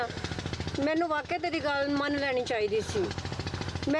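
A small engine running with a rapid, even pulsing beat, under voices talking.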